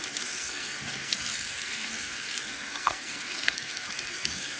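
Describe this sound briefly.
Tap water running steadily into a sink while soapy hands are rinsed under the stream, with a few small splashy clicks.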